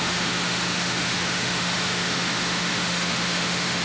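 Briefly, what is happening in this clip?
P-51D Mustang's Packard Merlin V-12 engine running steadily in flight, heard from inside the cockpit together with the rush of air over the canopy.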